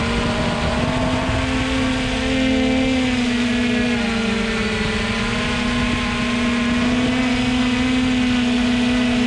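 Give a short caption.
Electric motors and propellers of a radio-controlled aircraft carrying a GoPro, humming steadily and loudly, the pitch dipping slightly now and then as the throttle shifts.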